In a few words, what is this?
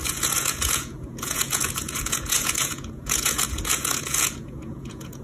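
Rubik's cube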